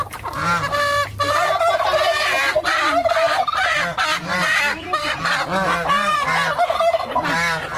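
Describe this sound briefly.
A flock of free-range village chickens and geese calling loudly, squawks and honks overlapping, while a hen is grabbed and held by hand.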